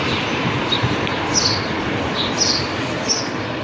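A small bird chirping repeatedly, short high chirps coming about once or twice a second, over steady background noise.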